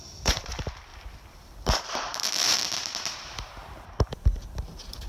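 Small fireworks going off: a sharp bang about half a second in and a louder one near two seconds, then about a second of hissing crackle, then a few smaller pops.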